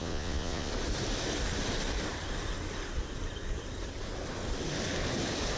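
Small sea waves washing in and breaking against the shore close by, surging twice, with wind buffeting the microphone.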